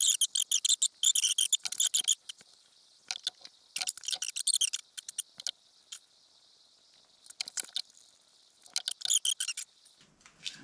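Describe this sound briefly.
Scratchy scraping in short bursts of quick strokes as a thin stick scrapes glue squeeze-out from the edges of freshly glued, clamped knife handle scales.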